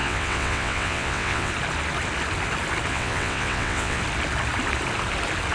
La Hulpe, Belgique - Argentine river
The two rivers Argentine and Mazerine confluence.